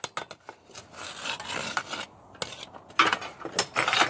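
Rough scraping and rubbing with sharp knocks, in two spells each about a second long, from things being handled or brushed against in the go-kart frame.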